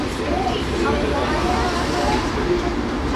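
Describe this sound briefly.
Steady low rumble of a moving aerial tramway cabin, heard from inside the car as it travels along its cables.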